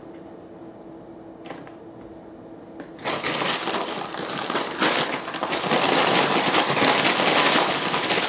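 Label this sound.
paper bag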